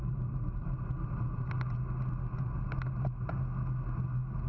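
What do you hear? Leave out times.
Steady low rumble of wind and tyres on a road bike riding at about 25 mph, picked up by a GoPro camera mounted on the handlebars.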